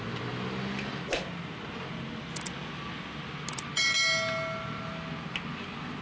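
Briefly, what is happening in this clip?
Metal clicks and taps from hand tools on a car power window regulator's steel rails and cable drum.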